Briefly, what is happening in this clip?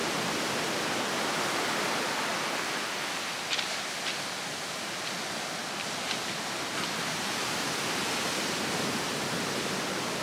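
Sea surf washing on the shore.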